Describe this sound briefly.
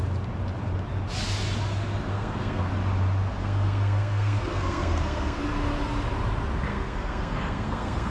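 City street traffic.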